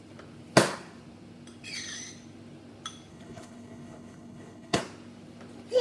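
Two sharp knocks about four seconds apart, the first the louder, with a baby making a short sound between them; near the end the baby breaks into a laugh.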